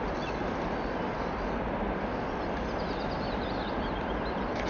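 Steady rush of flowing river water, with small birds chirping faintly in the middle and a couple of sharp clicks about four and a half seconds in.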